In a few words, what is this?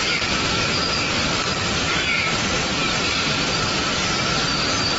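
bird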